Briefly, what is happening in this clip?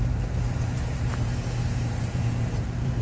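Steady low mechanical hum with rumble underneath, unchanging throughout, with a few faint ticks.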